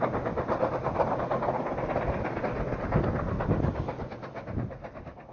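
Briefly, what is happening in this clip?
Chinese QJ-class steam locomotives working a heavy freight, their exhaust chuffing in rapid, even beats.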